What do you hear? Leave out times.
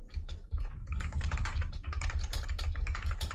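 Typing on a computer keyboard: fast runs of keystrokes with short pauses.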